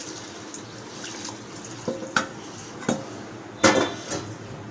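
Water poured from a steel bowl into an aluminium cooking pot of rice and vegetables, splashing for about the first second, followed by several sharp clinks of metal on metal, the loudest about four seconds in.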